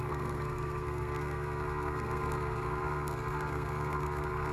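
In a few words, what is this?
outboard motor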